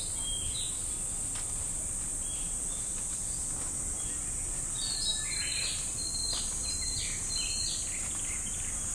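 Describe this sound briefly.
Cicadas droning in a steady, high-pitched chorus. Short high notes ring out above it now and then in small clusters.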